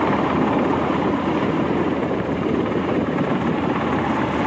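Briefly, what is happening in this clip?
Coast Guard helicopter hovering low over the water, with a steady, loud noise of rotors and engines.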